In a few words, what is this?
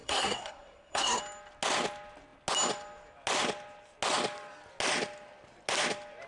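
gunshots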